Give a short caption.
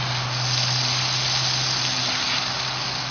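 Garden hose spray hissing steadily as water sprays onto a horse and the dirt, over a steady low hum.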